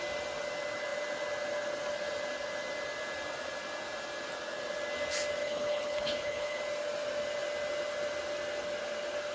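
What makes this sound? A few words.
clothes dryer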